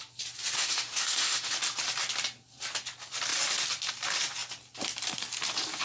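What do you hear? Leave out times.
Wrapping paper crinkling and rustling as a present is wrapped by hand, almost continuously with a few brief pauses.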